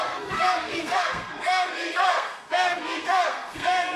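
Lucha libre crowd chanting in unison: a two-beat shouted chant repeated about once a second.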